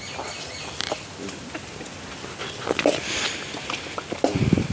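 Wet fish being handled and dropped into the metal pan of a hand-held balance scale: a few faint knocks, then two sharp slaps or clanks, about three seconds in and again near the end.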